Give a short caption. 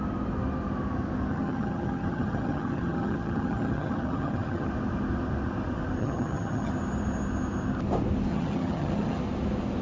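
Dubai Metro train heard from inside the car.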